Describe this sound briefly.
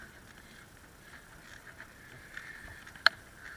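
Bicycle rolling over a rough, broken path, picked up by a handlebar-mounted camera.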